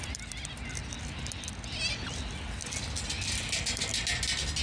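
Sulphur-crested cockatoo eating seeds from a hand: a run of irregular small clicks and taps from its beak, thickest about three and a half seconds in, over a steady low rumble, with a short faint bird call about one and a half seconds in.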